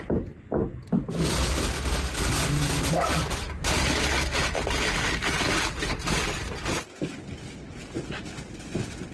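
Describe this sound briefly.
Foil-covered metal buckets being handled and set into a wood-fired brick oven: foil crinkling, with metal scraping and clinking on the oven floor, in two long stretches separated by a pause.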